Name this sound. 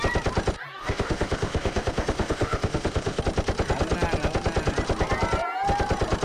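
sound effect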